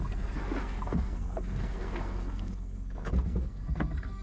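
Small bamboo-outrigger boat (bangka) under way on calm water: water splashing and lapping around the hull, with a few irregular knocks and a steady low hum.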